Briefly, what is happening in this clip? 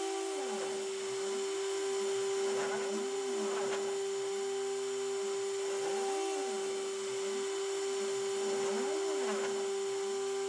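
Rotary-tool spindle on a C-Beam CNC machine running with a steady whine while the bit cuts cardboard.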